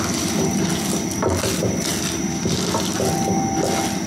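Wooden spatula stirring and pressing thick mung bean paste in a nonstick frying pan: faint, soft scraping and squishing, with one slightly louder stroke about one and a half seconds in. The paste is being stir-cooked to dry it out for a bun filling.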